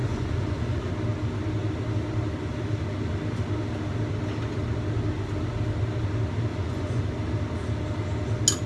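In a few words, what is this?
dishes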